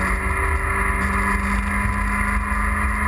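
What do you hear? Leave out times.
Mazda MX-5's four-cylinder engine running hard under load, heard from inside the cabin over heavy low road and wind rumble.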